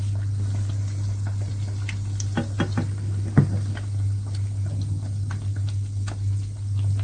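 Dough fritters frying in sunflower oil, a steady sizzle with scattered small crackles and pops over a low hum. Between about two and three and a half seconds in, a fork and spoon click against the pan a few times as pieces are turned and lifted out.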